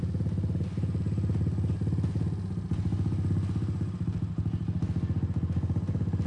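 Restored 1987 Honda ATC200X's air-cooled four-stroke single-cylinder engine idling steadily, with a fast, even exhaust pulse.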